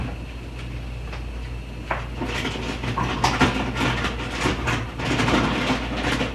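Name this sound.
handling noise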